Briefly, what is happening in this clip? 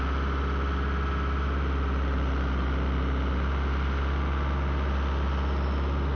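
Forklift engine running at a steady idle-like speed.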